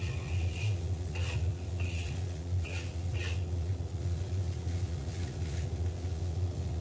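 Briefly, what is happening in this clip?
Fried rice sizzling in a large black wok while a metal spatula stirs, tosses and scrapes it, in runs of scraping strokes and clinks against the wok with short pauses between. A steady low hum runs underneath throughout.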